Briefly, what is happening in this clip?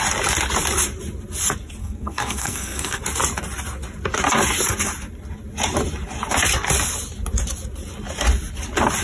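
Paper rustling and crinkling as the coffee-dyed pages and tags of a handmade junk journal are turned and handled, with a few sharper taps.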